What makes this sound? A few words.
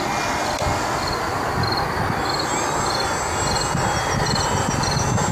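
crickets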